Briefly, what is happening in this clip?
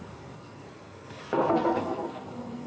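Scattered clicks and knocks.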